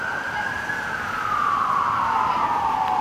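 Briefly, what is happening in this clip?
Siren wailing.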